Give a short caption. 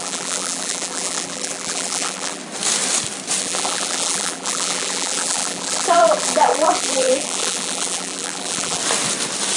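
Clear plastic bag crinkling and rustling as the folded hoop petticoat packed inside it is handled.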